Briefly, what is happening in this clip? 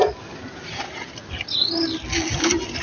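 Dry sand-cement crumbling in the hands: gritty crunching and crackling as chunks break and powder pours.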